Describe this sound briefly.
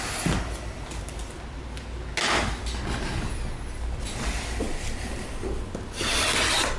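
Shrink-wrapped trading-card boxes being handled and their plastic wrap cut and scraped with a small blade: scattered rustling swishes and clicks.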